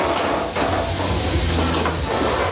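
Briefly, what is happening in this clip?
Antelope meat searing in chicken fat in a cast-iron skillet: a steady sizzle with frequent small crackles and pops from the hot fat.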